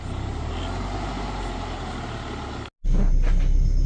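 Steady vehicle running noise. After a brief dropout about three seconds in, a louder low rumble follows: a Land Rover Defender driving on a dirt track, heard from inside the cabin.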